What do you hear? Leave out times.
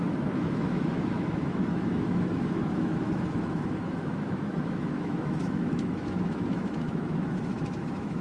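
In-cabin drone of a 2007 Toyota Camry 2.0's engine together with tyre and wind noise at highway speed, steady and easing slightly as the car slows from highway speed.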